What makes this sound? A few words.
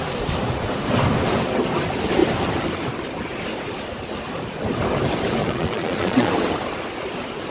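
waves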